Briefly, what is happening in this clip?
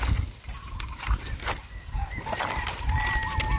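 Hand pruning shears clicking and snipping off young mango shoot tips.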